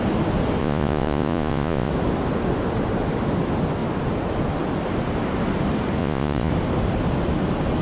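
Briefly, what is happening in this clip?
Ocean surf washing onto the beach, a steady rush of waves with no breaks.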